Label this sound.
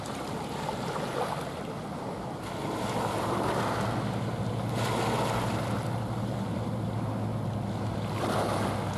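waves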